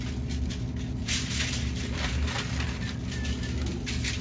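Gloved hands working a rack of ribs on aluminium foil: soft rustling and crinkling of the foil, with a sharper rustle about a second in, over a faint steady hum.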